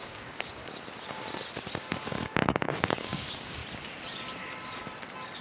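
Outdoor ambience with small birds chirping intermittently and a quick run of sharp knocks or clicks about halfway through.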